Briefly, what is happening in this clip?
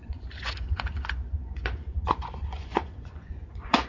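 Handling noise from a hand-held camera and a hand moving over a metal mesh table: a few scattered clicks and taps.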